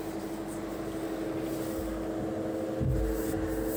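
A steady low machine hum, with a dull thump about three seconds in.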